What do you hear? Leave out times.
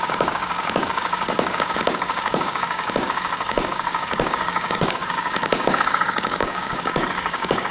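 M19 miniature vertical four-stroke hit-and-miss model engine running.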